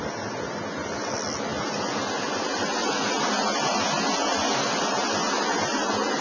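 Steady rushing of running water, an even hiss with no breaks that grows a little louder over the first two seconds.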